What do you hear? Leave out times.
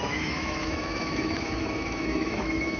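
Electric motor of a battery-powered ride-on toy truck whining steadily as it drives.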